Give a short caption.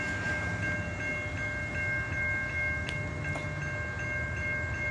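Approaching diesel locomotive of a coal train, its engine rumbling steadily and growing louder.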